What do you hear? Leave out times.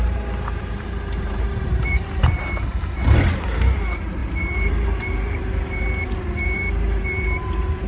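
Toyota 8FGCU30 forklift's LP-fuelled engine running as it drives, with the revs rising and falling several times.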